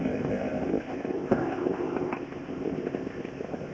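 Open channel of the launch commentary audio feed between callouts: a steady hiss and rush of line noise, with a single sharp click about one and a half seconds in.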